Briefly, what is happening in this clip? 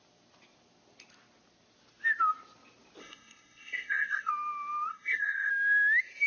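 Clear whistled notes.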